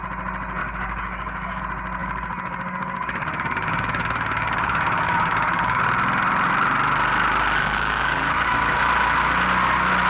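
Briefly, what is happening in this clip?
Honda Foreman 450 ES quad's single-cylinder four-stroke engine running while it tows sleds over snow, heard close up from a camera on the quad's back.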